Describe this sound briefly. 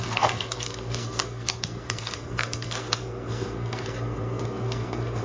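Scrapbooking kit papers, stickers and packaging being handled and put away: a busy, irregular run of small clicks, taps and rustles, over a steady low hum.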